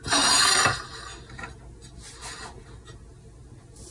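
A ceramic plate sliding across a granite countertop: one short scrape about half a second long, followed by a few faint softer rubs.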